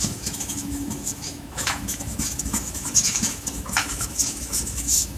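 Pen writing on paper: faint, irregular scratching strokes.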